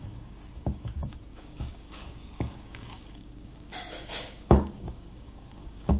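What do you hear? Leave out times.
Wet sourdough dough being stretched and folded by hand in a stainless steel bowl: irregular slaps of the dough and knocks of the metal bowl against the counter.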